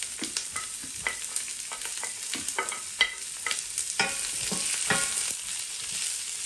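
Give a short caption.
Vegetables sizzling in hot oil in a nonstick wok.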